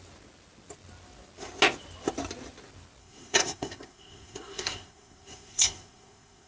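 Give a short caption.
Small flat screwdriver prying at the seam of a compact fluorescent bulb's plastic base, with faint scraping and several sharp plastic clicks as the snap-fit housing is levered apart.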